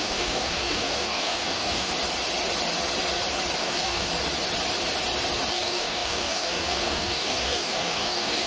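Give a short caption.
Steady hum and hiss of an ATC CNC router running while its spindle head, fitted with a brush dust hood, is positioned over the tool-length sensor for automatic tool measurement.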